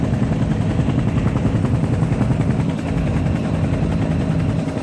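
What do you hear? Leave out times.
Helicopter in flight, heard from inside its cabin: a steady, loud mix of rotor and turbine noise with a few low steady tones.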